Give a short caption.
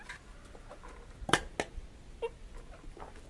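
A metal spoon scraping crushed boiled soybeans out of a wooden mortar, with about six sharp knocks of the spoon against the wood or pot. Hens cluck softly in between.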